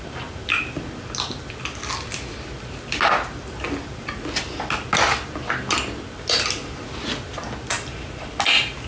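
Close-miked chewing of crispy fried chicken: irregular crunches and wet mouth clicks, roughly one every half second to a second, the loudest near the end.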